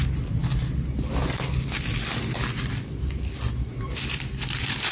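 Dry fallen leaves rustling and crackling as mushrooms are picked by hand from the leaf litter. It comes as an uneven run of short crackles, with one sharp crack about one and a half seconds in and the loudest rustle near the end.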